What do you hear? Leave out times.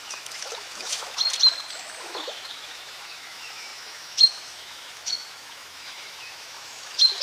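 Shallow river riffle running steadily and faintly, with small birds chirping repeatedly and brief splashes of water now and then.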